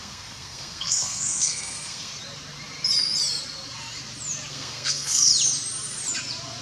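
High-pitched animal calls: groups of sharp chirps and squeaks with quick downward sweeps, coming about half a second in, again near the middle and twice more toward the end, over a steady low hum.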